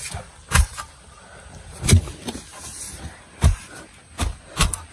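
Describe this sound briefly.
A series of hard knocks or blows.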